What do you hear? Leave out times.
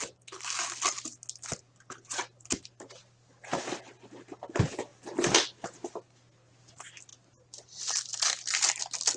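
Hands opening a cardboard hockey-card blaster box and handling its foil card packs: cardboard scraping and packs crinkling and rustling in irregular bursts, with a faint low hum underneath.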